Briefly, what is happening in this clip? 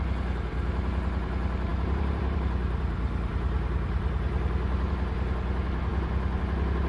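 Mitsubishi 3000GT VR-4's twin-turbo 6G72 V6 idling steadily.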